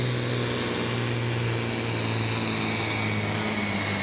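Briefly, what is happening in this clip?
Diesel engine of a Ford 9600 pulling tractor running flat out under load as it drags the weight sled down the track: a steady, loud drone with a high whistle over it that slowly falls.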